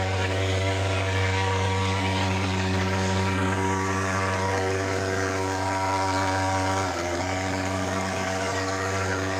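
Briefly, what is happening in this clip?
Portable pulse-jet thermal fogging machine running, a loud, steady buzzing drone as it blows out insecticide fog, its pitch shifting slightly now and then.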